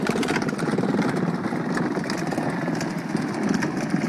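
Ride-on toy Ford pickup truck driving over concrete: its hard plastic wheels and drive motor make a steady, rough rattle full of small clicks.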